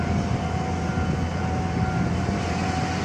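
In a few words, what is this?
crossing bell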